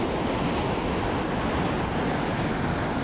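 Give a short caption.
Steady, loud wind noise buffeting the microphone, mixed with the wash of surf on the beach.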